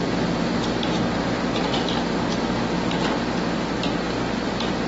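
Computer keyboard typing: scattered, irregular keystrokes, a few at a time, over a faint steady hum.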